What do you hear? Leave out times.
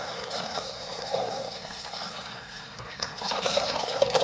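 Milk pouring from a carton into a Thermomix TM6's stainless-steel mixing bowl.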